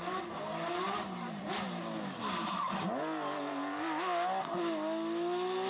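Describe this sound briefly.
Porsche 911 rally car's flat-six engine at high revs.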